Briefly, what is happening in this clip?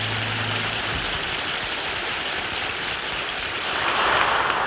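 Studio audience applauding steadily.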